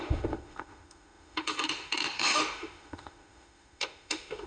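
Scattered metal clinks and knocks of a Malossi CVT cover being fitted back onto a scooter engine case, with a short rattle about two and a half seconds in.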